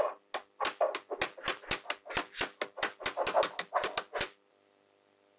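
Small magnetic balls clicking together one after another as they are snapped into place, about four sharp clicks a second with a brief rattle of balls now and then. The clicking stops about four seconds in.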